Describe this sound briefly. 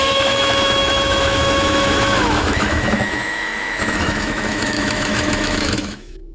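Philips electric hand mixer running, its beaters whisking eggs and brown sugar in a glass bowl, with a steady motor whine.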